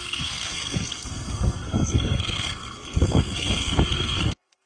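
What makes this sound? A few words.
power tool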